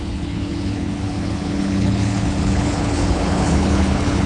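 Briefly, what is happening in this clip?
Steady low rumble of vehicle engines and road traffic, with a constant low hum underneath and no clear events.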